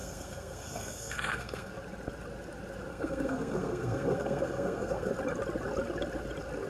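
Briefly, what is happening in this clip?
Scuba diver breathing through a regulator underwater.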